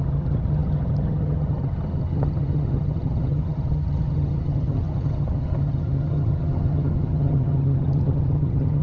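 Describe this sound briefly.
Air-cooled Harley-Davidson V-twin motorcycle engine running steadily under way.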